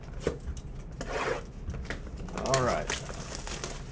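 Plastic wrap on a trading-card hobby box crinkling and tearing as it is handled and opened, with light clicks of the box being picked up.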